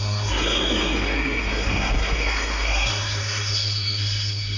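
Electric RC airplane motor whining as the plane flies, its high pitch wavering up and down. The background hum changes abruptly twice, about half a second in and again about three seconds in.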